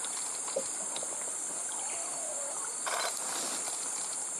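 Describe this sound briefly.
Rainforest background: a steady high-pitched hiss with a few faint brief sounds.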